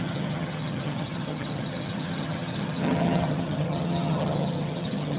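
Toyota FJ Cruiser's V6 engine running at low revs as the truck crawls down over rocks, its note swelling briefly a little past halfway. Insects buzz steadily with a high-pitched drone.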